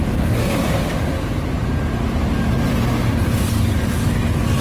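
Tour coach driving by up close: its diesel engine runs with a steady low drone under tyre and road noise.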